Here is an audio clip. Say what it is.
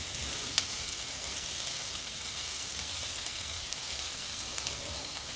Sound effects > Human sounds and actions
FOODCook fry pan frying MPA FCS2
frying ingredients in a pan
frying, oil, pan